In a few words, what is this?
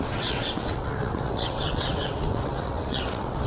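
bird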